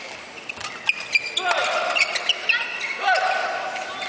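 Men's doubles badminton rally: from about a second in, rackets hit the shuttlecock in sharp clicks and shoes squeak on the court mat, with voices in the hall.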